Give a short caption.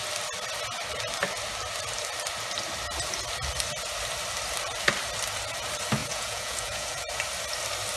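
Sliced eggplant (brinjal) deep-frying in hot oil in a pot.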